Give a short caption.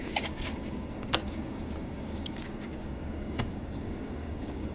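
Baseball trading cards being flipped through and sorted by hand, with faint scattered clicks of card edges over a steady low hum.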